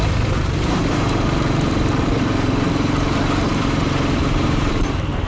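Motorcycle engine running steadily while riding, heard loud and close from the handlebars.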